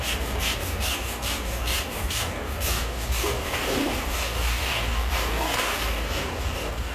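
A hand tool scraping and rasping at the edge of an elephant's back foot in repeated strokes, about two a second at first and then less regular, trimming away the ridge of pad and nail eaten by urine burn.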